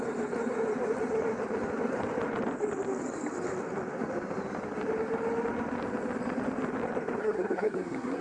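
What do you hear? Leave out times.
Go-kart motors running on an indoor track, heard from aboard one kart. A steady drone whose pitch rises and falls with throttle through the corners, with other karts' motors weaving in and out.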